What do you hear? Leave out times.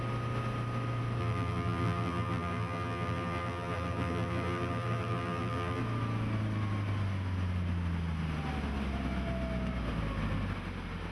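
A 2008 Chaparral 180 SSi bowrider's Volvo Penta 3.0 GL four-cylinder sterndrive engine running under way at speed, with the rush of water and wind.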